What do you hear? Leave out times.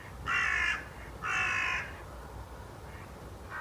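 A crow cawing.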